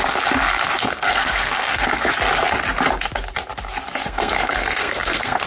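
Clear plastic blister tray crackling and crinkling in a rapid run of sharp clicks as hands flex and squeeze it to work a small figure out.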